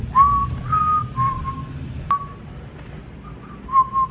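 A person whistling a short run of steady held notes at about the same pitch, with a sharp click about two seconds in and another at the end.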